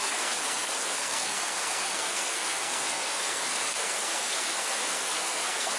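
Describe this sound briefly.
Steady rain falling, an even unbroken hiss.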